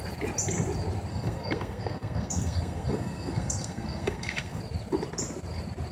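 Insects trilling steadily outdoors in a fast, even, high-pitched pulse, with short higher chirps about every second or two over a low rumble.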